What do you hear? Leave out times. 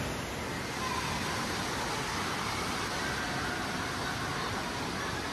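Indoor water park ambience: a steady rush of moving pool water, with faint voices of children and swimmers in the background.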